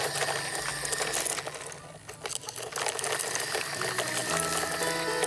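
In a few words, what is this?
toy truck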